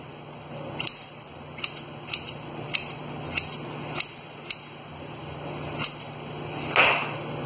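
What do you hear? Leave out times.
Small pruning scissors snipping through the roots of a pepper-plant seedling as its root ball is thinned out.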